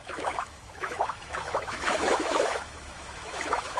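Underwater ambience: faint, irregular bubbling and small clicks. Near the end, a creek's rushing water comes in.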